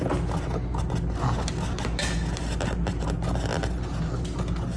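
Scissors scraping and clicking faintly against the rubber skin of a balloon, with one sharp click about two seconds in.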